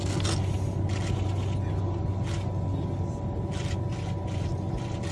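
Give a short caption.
Cabin noise of a Japanese maglev test train running at speed: a steady low hum with faint whining tones and light ticking rattles.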